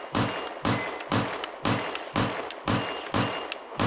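Glock 45 9mm pistol fired in a steady string of nine shots, about two a second, each followed by the ring of a hit on a steel target. The pistol cycles 115-grain factory ammunition from a standard Glock magazine with no malfunction.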